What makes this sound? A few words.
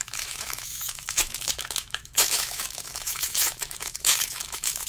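card pack wrapper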